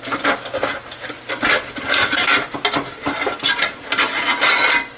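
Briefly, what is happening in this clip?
Sheet-metal lid of a power supply enclosure being lifted off and handled: irregular clanks, clicks and scrapes of metal against metal.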